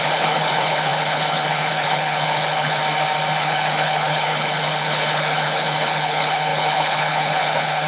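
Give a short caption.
Electric tomato-milling machine running steadily, its motor and pressing screw giving a constant whine and hum as tomatoes are pushed through it.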